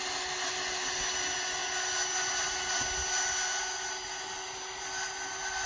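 Cordless drill running steadily in low gear, driving a drill-powered log turner that rolls a heavy log. The motor gives a steady whine that stops at the end.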